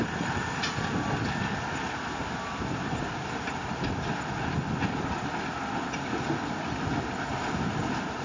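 Narrow-gauge diesel locomotive running at low speed, a steady engine rumble with a few sharp metallic clicks from the rails and wheels.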